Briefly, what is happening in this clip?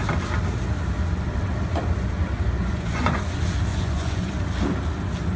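Linguine sizzling and frying in a hot sauté pan over a gas burner as it is tossed and stirred.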